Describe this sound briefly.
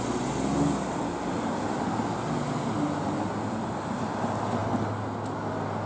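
An NJ Transit Arrow III electric multiple-unit train running.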